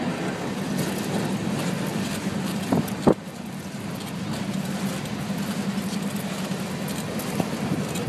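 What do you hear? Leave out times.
Freight train with several diesel locomotives passing close by: a steady rumble of engines and wheels rolling on the rails.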